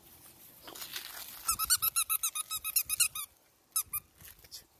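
A dog's squeaky toy squeaked in a fast, even run of short squeaks lasting nearly two seconds, then twice more a moment later.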